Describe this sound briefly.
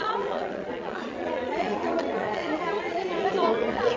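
Many voices chatting at once in a large, echoing hall: a gathering of people in overlapping conversation, with no single voice standing out.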